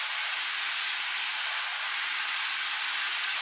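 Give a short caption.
Several Airbus H225M twin-turbine helicopters running with rotors turning: a steady loud rush of turbine and rotor noise with a thin, steady high-pitched whine over it.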